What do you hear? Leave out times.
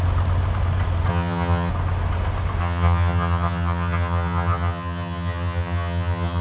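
Heavy diesel engine of earthmoving machinery running steadily under load.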